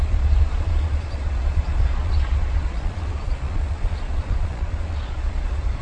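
Wind buffeting the microphone as an uneven low rumble, with a few faint, short bird chirps.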